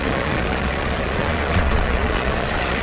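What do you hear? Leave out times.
Small sea waves washing and splashing over a low rocky breakwater.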